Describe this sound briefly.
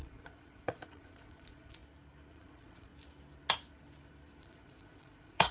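Kitchen utensils, a metal spoon and tongs, clicking and knocking against a wooden bowl and a plate: scattered knocks.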